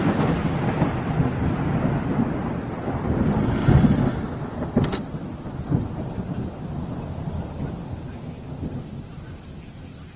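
A loud crash, then a long low rumble with a steady hiss that slowly fades away. It swells again about three and a half seconds in, and there is a sharp click about five seconds in.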